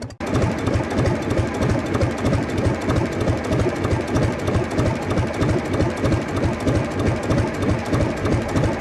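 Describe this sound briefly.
1952 Gardner 2LW two-cylinder diesel engine running steadily on its first test run after overhaul. It keeps an even beat.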